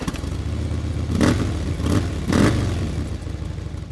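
Motorcycle engine running with a low pulsing rumble, its throttle blipped twice about a second apart, then fading near the end.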